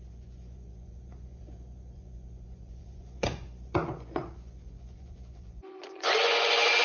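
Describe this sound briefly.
Electric hand mixer (Bluesky) beating cake batter in a bowl.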